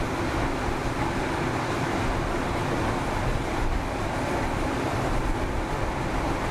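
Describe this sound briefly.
Passenger train carriage in motion, heard on board: a steady, loud running rumble of wheels on rails.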